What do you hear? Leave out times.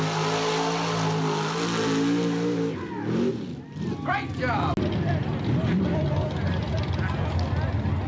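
Mud bog truck engines at high revs, with tyres churning through mud.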